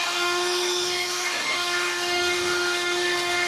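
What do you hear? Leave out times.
A power tool running at one steady pitch: a buzzing whine with many overtones.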